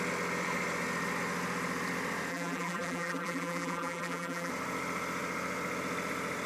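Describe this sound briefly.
Blue compact utility tractor's engine running steadily at idle.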